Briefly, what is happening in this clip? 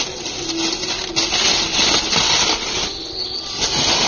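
Paint-stiffened plastic sheeting and masking tape being peeled and pulled off a freshly painted brake caliper.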